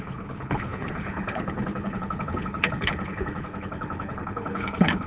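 Boat engine running steadily at low revs, with a few sharp clicks over it, the loudest near the end.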